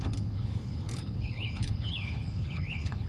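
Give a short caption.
Outdoor insects buzzing steadily and birds chirping in short calls, over a low steady rumble. A few scattered sharp clicks come from tool work on the truck's front brake caliper bolts.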